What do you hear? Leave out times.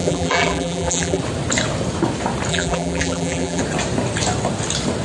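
Close-up eating sounds: soft, wet chewing and fingers mixing rice on a steel plate.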